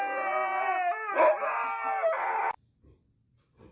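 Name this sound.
dog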